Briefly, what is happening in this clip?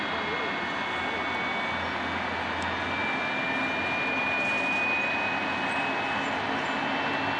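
Airbus A330-202 jet engine spooling up at start during pushback: a whine that climbs slowly and steadily in pitch over a roar that grows louder throughout.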